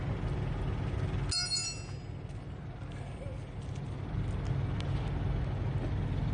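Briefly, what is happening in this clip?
Steady low rumble of an idling diesel truck engine.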